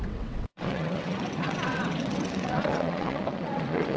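Street ambience while riding slowly through a crowd of pedestrians: passers-by talking and a steady background hum, with one sharp click just before the middle. The sound drops out briefly just under a second in.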